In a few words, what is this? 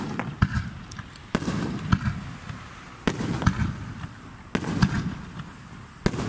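fireworks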